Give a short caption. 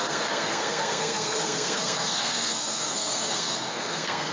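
Automatic wire mesh welding machine running.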